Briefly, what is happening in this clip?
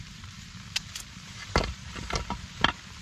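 A knife cutting a block of cheese on a wooden board.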